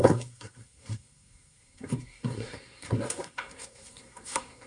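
Tarot cards being handled over a cloth-covered table: a series of soft, irregular taps and rustles as the deck is worked and cards are drawn, most of them in the first half-second and between two and three and a half seconds in.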